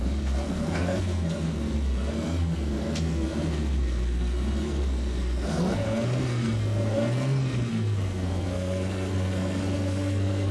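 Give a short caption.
Opel race car's engine heard from inside the cabin: it runs low and uneven.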